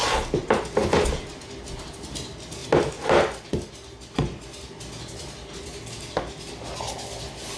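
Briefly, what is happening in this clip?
Scattered knocks, clicks and rubbing of an LED drawing tracing pad and its packaging being unpacked and handled.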